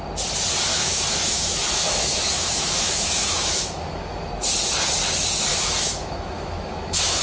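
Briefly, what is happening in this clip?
SATA 5000 RP air spray gun spraying clearcoat.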